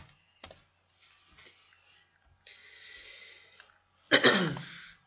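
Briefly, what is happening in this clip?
Computer keyboard keystrokes and mouse clicks.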